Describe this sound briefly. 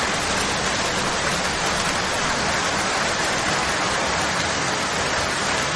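Steady, even hiss like static, with no distinct clicks or knocks.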